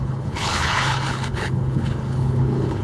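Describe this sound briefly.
Takamura R2 santoku knife slicing through a rolled-up terry towel on a wooden board.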